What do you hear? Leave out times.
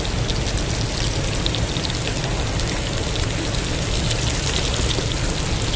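Sausage piroshki deep-frying in a pan of hot oil.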